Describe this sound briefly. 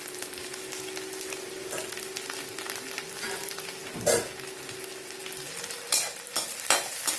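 Sliced onions sizzling steadily in hot mustard oil in a metal kadhai.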